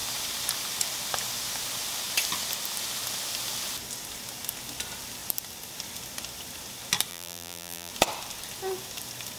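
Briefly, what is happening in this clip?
Bacon strips sizzling as they fry in a pan, with scattered sharp clicks of metal utensils against the pan.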